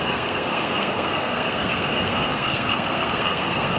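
A dense chorus of frogs calling without pause, a steady high-pitched drone over the hiss of heavy typhoon rain.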